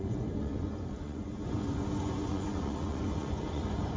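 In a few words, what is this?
explosion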